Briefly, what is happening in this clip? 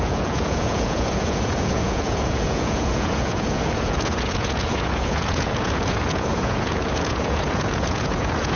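Steady rush of wind on the microphone over the continuous running rumble of a moving passenger train, with brief crackles of buffeting.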